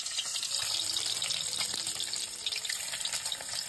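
Food sizzling in hot mustard oil in a pan: a steady hiss with many small crackles and spits.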